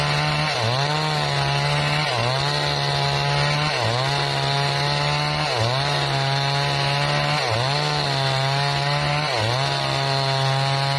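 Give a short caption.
Homemade engine-driven circular sawmill running under load and sawing timber.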